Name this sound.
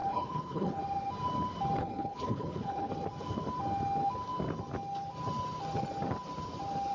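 siren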